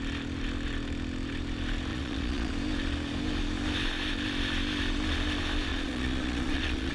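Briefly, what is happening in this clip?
Yamaha Raptor 250 quad's single-cylinder four-stroke engine under race throttle, its pitch rising and falling as the rider accelerates and backs off.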